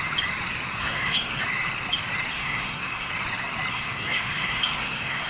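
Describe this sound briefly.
Night insect chorus: crickets trilling steadily.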